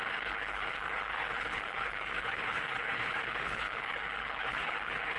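Steady engine and propeller noise of a single-engine light aircraft on final approach, heard in the cockpit as an even drone with no change in power.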